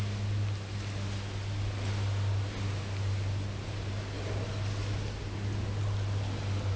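Mercury outboard motor idling with a steady low hum, over the wash of water and wind on the microphone.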